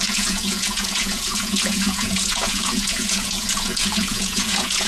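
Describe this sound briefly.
Water pouring and splashing steadily into a pool.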